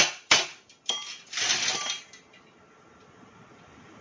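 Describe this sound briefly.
Hand hammer striking steel while a screw-conveyor flight is shaped: sharp, ringing metal blows.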